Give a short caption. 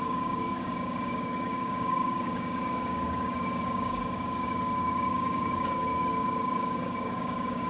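Wood lathe motor running at a steady speed with an even high whine, while a cloth polishes the solid brass workpiece spinning on it.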